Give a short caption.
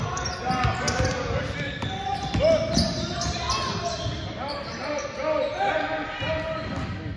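A basketball being dribbled and bouncing on a hardwood gym floor, with indistinct voices and shouts from players and spectators echoing through a large gym.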